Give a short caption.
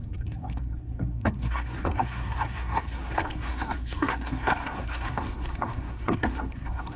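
A fishing net being hauled by hand over the wooden side of a small boat. Water splashes and drips off the mesh, with scattered clicks and knocks of the net and its floats against the hull.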